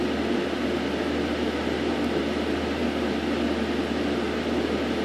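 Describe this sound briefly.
Steady background hum and hiss of a running machine.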